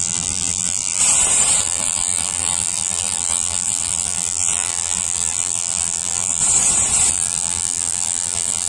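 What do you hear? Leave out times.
Prawns sizzling in hot oil in a frying pan.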